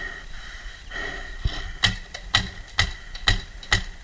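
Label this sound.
paintball gun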